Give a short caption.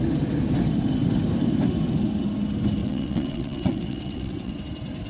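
Class 31 diesel locomotive's English Electric V12 engine running as the locomotive moves off and passes with its coaches.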